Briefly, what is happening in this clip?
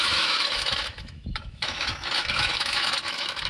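Two long bursts of hissing.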